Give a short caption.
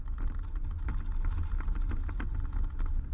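Low rumble of a car driving on a dirt road.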